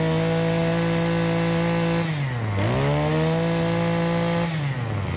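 Maruyama 26cc brush-cutter engine revved high and held steady on the throttle. About two seconds in, the revs drop briefly and pick straight back up, then fall back toward idle near the end.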